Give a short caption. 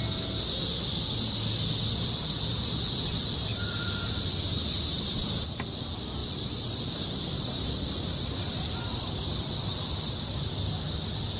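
Loud, steady chorus of periodical cicadas.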